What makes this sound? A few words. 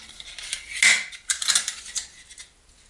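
cordless drill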